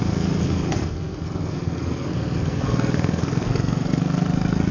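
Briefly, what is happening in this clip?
Quarter midget race car's Honda engine running under throttle, heard from on board the car.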